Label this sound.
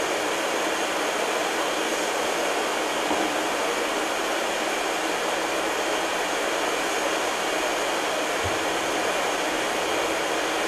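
background noise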